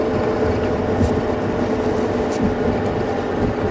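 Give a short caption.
Open safari vehicle driving along a dirt road.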